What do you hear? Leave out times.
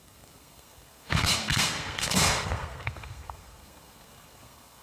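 Professional fireworks shells going off one after another.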